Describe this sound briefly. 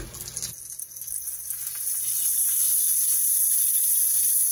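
Quesadilla frying in margarine in a griddle pan, sizzling.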